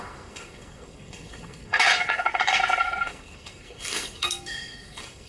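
Metal pot lid clattering down and rattling with a ringing clang for over a second. A second, shorter metallic clink follows a little later.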